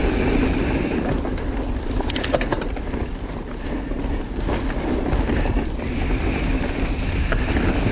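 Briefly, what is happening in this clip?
Mountain bike descending a downhill trail at speed: a continuous rumble and rattle of the tyres over dirt and the bike's frame and chain clattering, with heavy wind noise on the microphone.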